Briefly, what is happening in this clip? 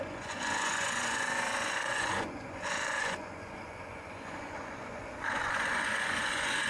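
A Robert Sorby ring tool cutting into the spinning end grain of a bowl blank on a wood lathe, a steady shearing, rasping cut over the lathe's hum.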